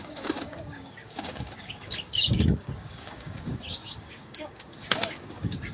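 Domestic pigeons flapping their wings as they come out of the loft, in irregular bursts, with a few sharp clicks.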